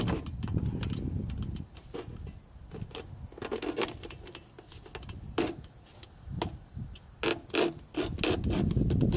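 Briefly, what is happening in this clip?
Hand saw cutting through corrugated plastic drainage pipe in uneven back-and-forth strokes: a rough rasping full of sharp clicks.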